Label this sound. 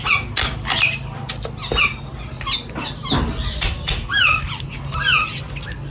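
candies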